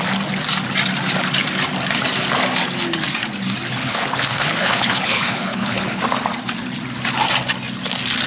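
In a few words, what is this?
aluminium foil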